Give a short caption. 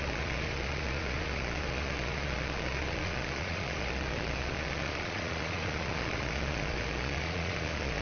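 An engine running steadily with a low hum, under the continuous splash and hiss of water jets pouring from hoses onto wet sand in a steel barge hold.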